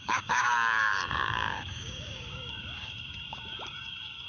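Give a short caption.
A man laughing.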